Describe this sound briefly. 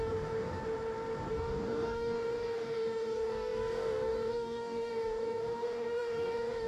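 Multirotor drone's electric motors and propellers whining steadily, heard close up from on board, the pitch drifting slightly as the throttle changes.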